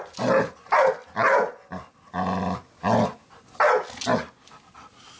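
A dog barking repeatedly, about eight loud barks at roughly two a second, one near the middle drawn out longer; it is barking at a piggy bank it is scared of.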